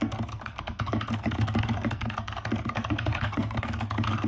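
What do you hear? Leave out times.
Fast typing on a mechanical keyboard with Zeal Clickiez clicky switches, an NK65 Entry Edition with its silicone dampening removed, fitted with KAT-profile keycaps: a dense run of sharp clicks with brief breaks between bursts.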